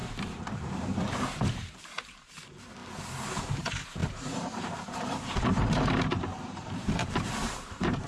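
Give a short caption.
Old Town Discovery 119 canoe hull being dragged over pine needles and roots: scraping and rumbling in uneven surges.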